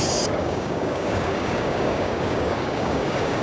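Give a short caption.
Surf breaking on a sandy beach, with wind buffeting the microphone.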